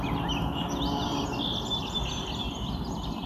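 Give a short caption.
Outdoor ambience of several birds chirping and singing.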